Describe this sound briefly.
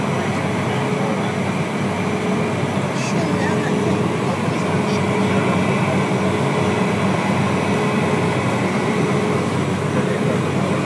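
Cabin noise of a Cessna Citation business jet's twin turbofan engines running steadily while the aircraft moves on the ground, a constant rush with a steady whine.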